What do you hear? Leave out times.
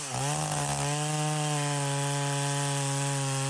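Vintage Jonsered 920 two-stroke chainsaw revved in a string of quick throttle blips.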